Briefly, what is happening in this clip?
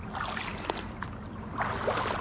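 Legs wading through stream water.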